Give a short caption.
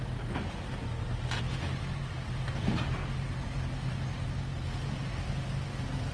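Diesel engine of a heavy earthmoving machine running steadily at a low, even pitch.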